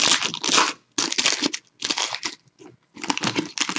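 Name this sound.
foil wrapper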